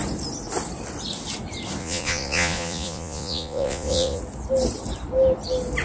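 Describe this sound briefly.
Small garden birds chirping and singing, over a soft low rumble of gloved hands scooping and pressing wet soil daub onto a raised bed, with a few sharp clicks.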